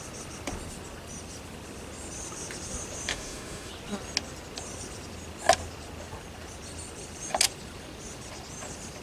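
Insects chirping and buzzing steadily at a high pitch in the background, with several sharp clicks from screws being driven into the drone's plastic landing gear. The loudest clicks come about halfway through and about three-quarters through.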